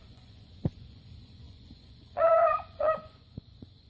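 A young beagle giving mouth on a rabbit scent trail: two short, high, steady-pitched bays about two and a half and three seconds in, the first the longer. A single small click comes just before them, about a second in.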